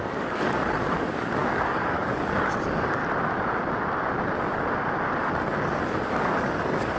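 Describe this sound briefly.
Steady, loud rush of airflow over the microphone of an action camera riding on a radio-controlled model plane in flight, with small rises and falls in level as the plane manoeuvres.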